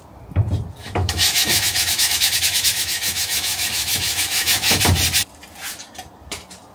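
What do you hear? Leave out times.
Power saw cutting through 12 mm hardwood plywood.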